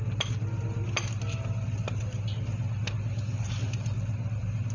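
An engine running steadily with a low hum, with a few sharp metallic clicks about once a second as a steel wire rope and a steel splicing spike are handled.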